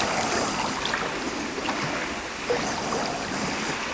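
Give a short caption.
Small lake waves lapping and splashing against flat shore rocks in irregular washes.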